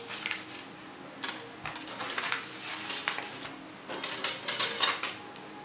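A marker scraping along a metal ruler on paper, with the ruler and paper shuffled on a cutting mat: several short bursts of scratching and rustling.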